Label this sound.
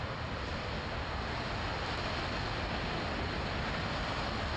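rocket engine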